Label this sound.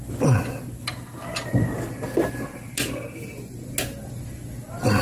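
rooster; tools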